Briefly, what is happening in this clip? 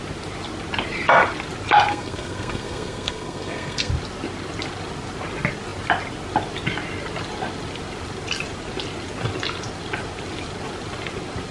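Mouth sounds of people eating spicy goat head (isi ewu) with their hands: scattered wet lip smacks and clicks of chewing.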